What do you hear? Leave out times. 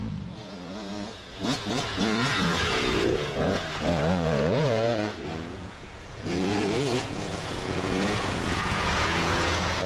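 Dirt bike engines revving up and down, the pitch rising and falling with throttle and gear changes.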